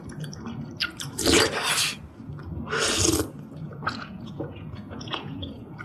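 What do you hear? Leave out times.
Close-miked eating of malatang: steady wet chewing, broken by about five loud slurps of noodles and broth.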